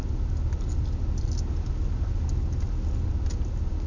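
Steady low rumble of a car's engine idling, heard from inside the cabin, with a few faint crackles from the fried chicken being handled and eaten.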